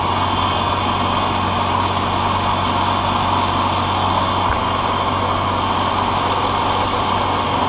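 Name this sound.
milling machine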